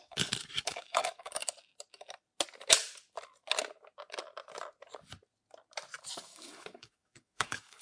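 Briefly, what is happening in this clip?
Unboxing sounds: white foam mesh packaging sleeves rustling and crinkling as they are handled, with sharp clicks and taps from small plastic toy appliance parts and battery covers.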